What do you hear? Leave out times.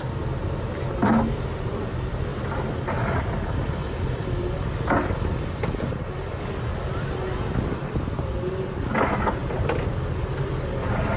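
Volvo EWR150E wheeled excavator's diesel engine running steadily under load as the machine works.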